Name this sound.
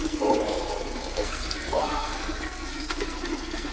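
urination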